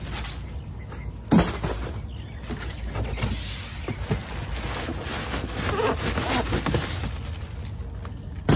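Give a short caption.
Rustling and scraping of plastic-bagged packing cushions being pulled out of a cardboard shipping box.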